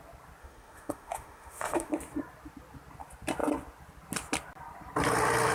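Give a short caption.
A few light knocks and clinks of the glass blender jug and lid being handled.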